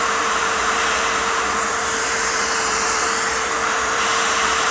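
Hot air rework station blowing: a steady airy hiss with a constant mid-pitched whine underneath.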